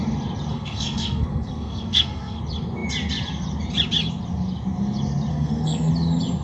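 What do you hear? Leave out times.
Small birds chirping in a dawn chorus.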